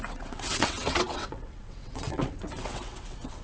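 Hands opening a cardboard box: cardboard sliding and scraping, loudest about half a second in, with a few light knocks and taps after it.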